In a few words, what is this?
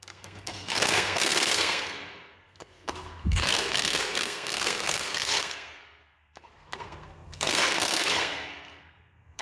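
ratchet wrench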